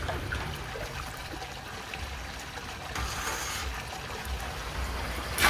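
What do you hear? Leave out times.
Water trickling.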